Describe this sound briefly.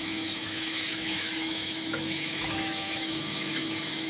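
Kitchen extractor fan running with a steady whirring hum, with a few faint knocks as a wooden spoon stirs a stainless steel pot.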